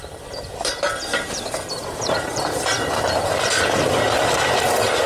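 Homemade steel railway wheels with tapered treads rolling along homemade flat steel-bar track, a rumbling roll with scattered clinks and knocks from wheels on rail. It grows steadily louder as the wagon comes closer.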